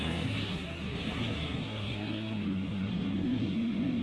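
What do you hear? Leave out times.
Chevy mud-bog truck's engine revving hard, its pitch rising and falling over and over as the oversized tires spin and churn through deep mud.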